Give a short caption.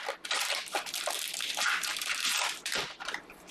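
A Panini basketball trading-card box being opened by hand and its wrapped packs handled: irregular crinkling, rustling and tearing of cellophane, foil and cardboard.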